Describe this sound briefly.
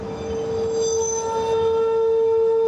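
Ebbelwei-Express historic tram rolling around a tight turning loop.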